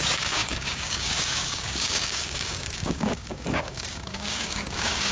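Rustling and crunching of squash-plant leaves and stems as the plants are pushed through and handled during picking.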